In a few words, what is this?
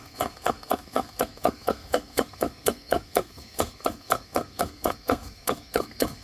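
knife chopping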